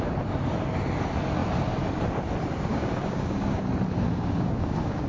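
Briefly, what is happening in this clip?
Keeway K-Light 202 V-twin motorcycle engine running on the move, under heavy wind rush on the microphone.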